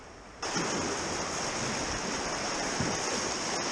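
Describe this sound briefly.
Rushing water of grade 3 river rapids heard from a kayak.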